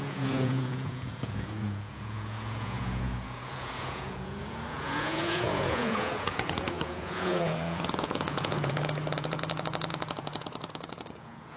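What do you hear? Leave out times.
Modified cars accelerating hard away one after another. Each engine revs up in rising sweeps that break and climb again through the gear changes as the car pulls past.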